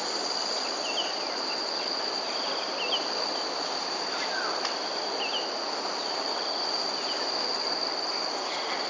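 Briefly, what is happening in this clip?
Outdoor morning ambience: a steady, high-pitched insect drone at two even pitches, with short bird chirps scattered throughout over a steady background hiss.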